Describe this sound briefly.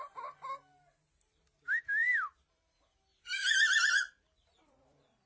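Common hill myna calling.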